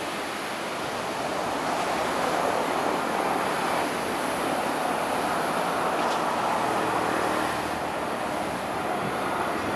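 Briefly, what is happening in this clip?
Surf breaking and wind noise on the microphone, with an approaching S11 class diesel multiple unit faintly beneath.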